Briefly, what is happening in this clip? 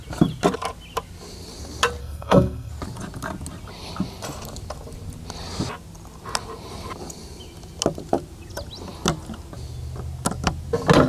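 Hands handling portable radio gear on a wooden picnic table: scattered clicks, knocks and rustling as cables and connectors are plugged in and the units are set down and moved.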